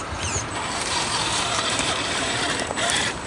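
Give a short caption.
Gen 8 radio-controlled scale rock crawler working slowly over rocks and leaf litter: irregular scrabbling, clicks and knocks from its tyres and drivetrain. Footsteps crunch in the leaves now and then.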